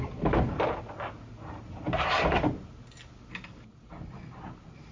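Handling noises from assembling Creality Ender 3 3D printer parts by hand: several light clicks and knocks, a louder rubbing scrape about two seconds in, then a few faint ticks.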